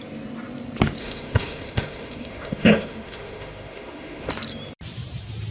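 Two cats scuffling as they play-fight: a few faint knocks and rustles, with one louder short sound about two and a half seconds in. After a sudden cut near the end, a faint low steady noise.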